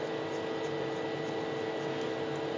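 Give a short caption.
Steady hum of a motor-driven machine running, with a few steady tones in it, and faint light ticks scattered over it.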